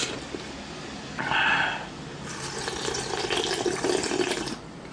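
A person drinking yukgaejang broth straight from the bowl: liquid sipping and swallowing sounds, mostly in a stretch from about halfway through to near the end.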